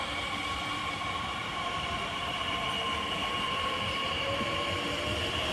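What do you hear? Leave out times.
Electric multiple unit pulling away from the platform, its traction motors giving a whine that rises steadily in pitch as it accelerates, over a low rumble of running gear.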